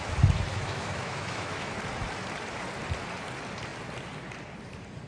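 Audience applauding in a hall, the clapping fading out near the end.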